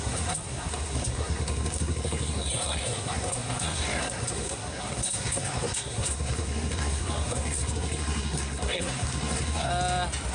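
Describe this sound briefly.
Busy street-food market hubbub: many voices talking over a low engine rumble from traffic that swells and fades, with scattered short clicks.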